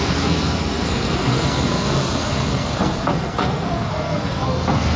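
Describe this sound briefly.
Caterpillar 323D hydraulic excavator running, its diesel engine and hydraulics working steadily as the upper structure swings and the boom lifts.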